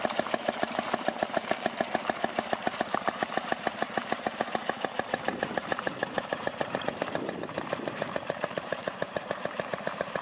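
Small 1.5 hp engine of a miniature John Deere tractor running steadily with an even, rapid beat as the tractor drives along.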